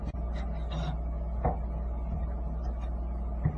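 Chef's knife thinly slicing raw beef on a wooden cutting board: soft taps of the blade on the board, with two sharper knocks, one about halfway through and one near the end. A steady low hum sits underneath.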